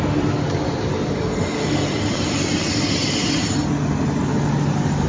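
Queensland Rail EMU electric multiple-unit train moving off from the platform: a steady low electric hum over rolling noise, with a hiss in the middle that comes and goes.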